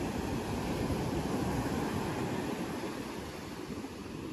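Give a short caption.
Ocean surf breaking and washing up a beach, mixed with wind buffeting the microphone.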